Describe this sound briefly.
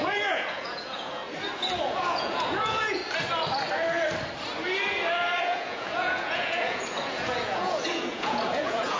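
Spectators' voices talking and calling out in a gymnasium during a basketball game, with a basketball bouncing on the hardwood court as play runs up and down the floor.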